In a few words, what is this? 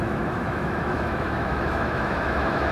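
rumbling noise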